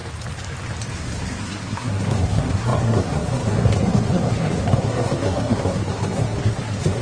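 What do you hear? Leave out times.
Steady rain falling on a wet paved surface, with fine drop splashes throughout.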